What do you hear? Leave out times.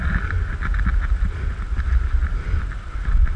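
Low wind rumble on the microphone of a camera moving along a gravel forest track, with a steady scratchy crackle of movement over the ground as a harnessed husky team pulls.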